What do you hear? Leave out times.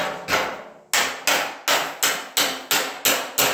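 Hammer-and-dolly work on the steel of a 1936 Chevrolet fender.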